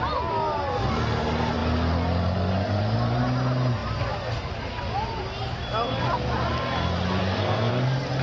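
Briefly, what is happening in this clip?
Several school bus engines running and revving together in a demolition derby, their pitch climbing and falling over and over as the buses push and ram each other.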